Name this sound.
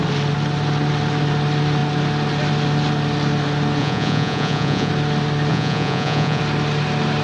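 motorboat engine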